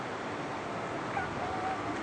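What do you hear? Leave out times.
Steady outdoor ambient noise over a harbour at night.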